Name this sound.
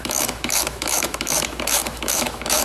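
ratchet wrench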